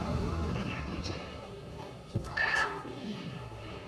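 A house cat meowing: a short call about a second in, then a louder, longer meow near the middle whose pitch slides down, with a sharp tap just before it.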